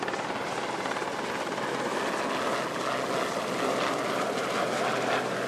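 Westland Sea King ASaC7 helicopter flying past. Its main rotor and twin turboshaft engines run steadily and loudly throughout.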